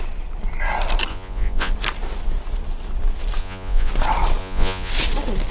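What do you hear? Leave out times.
Footsteps and rustling through dry leaves and brush, an irregular run of crackles and crunches, with faint muffled voices in the background.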